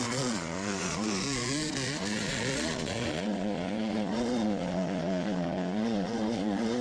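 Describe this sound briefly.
Enduro dirt bike engine revving hard and continuously, its pitch rising and falling as the throttle is worked. It starts suddenly.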